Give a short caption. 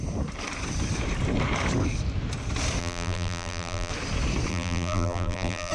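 Downhill mountain bike ridden fast down a dirt and gravel trail, its tyres crunching over dirt and stones and the bike rattling over the rough ground.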